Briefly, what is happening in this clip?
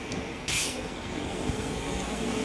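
2014 Nova Bus LFS city bus pulling away from a stop.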